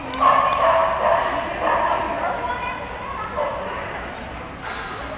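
A dog barking and yipping repeatedly, loudest about half a second in and tailing off later, with voices mixed in.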